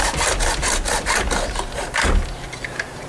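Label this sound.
hacksaw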